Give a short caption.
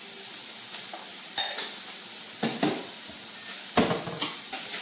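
Green beans sizzling in a stainless steel skillet on an electric stovetop, stirred with a spatula that knocks against the pan now and then.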